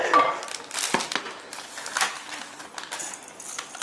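Pots, pans and utensils being handled on a kitchen hob: scattered clinks and knocks, the sharpest about one and two seconds in.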